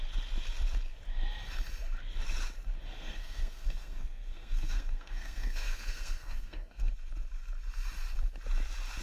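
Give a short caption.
Skis scraping and carving over snow, with wind buffeting the action camera's microphone in a heavy low rumble. The scraping swells and fades in rough pulses.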